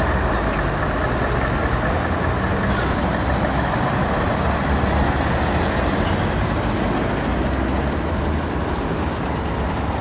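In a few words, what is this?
truck engine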